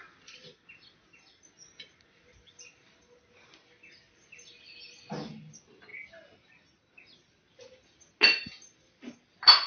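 Two sharp clinks of ceramic pottery being handled, about eight and a half and nine and a half seconds in, over faint scattered bird chirps. A softer knock comes a little before the halfway point.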